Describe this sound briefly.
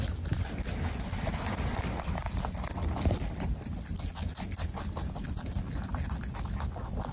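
Domestic rabbits munching fresh leafy greens (lettuce, collard greens, parsley): a fast, continuous run of small crunching chews, with now and then the tear of a leaf.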